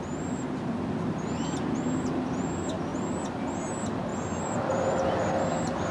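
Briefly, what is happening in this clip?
Carolina wren nestlings begging.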